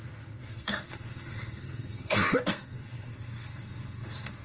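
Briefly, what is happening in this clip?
Crickets chirping in a steady pulsed rhythm over a low hum, with a few short knocks as the hanging orchid pots and their wire hangers are handled.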